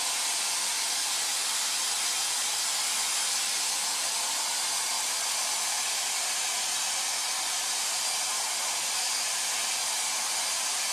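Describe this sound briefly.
Handheld Conair 1875 hair dryer blowing steadily on a leather seat, drying a coat of water-based leather dye.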